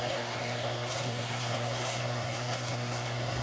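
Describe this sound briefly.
International Harvester four-wheel-drive tractor's turbocharged diesel engine running steadily while it pulls a chisel plow.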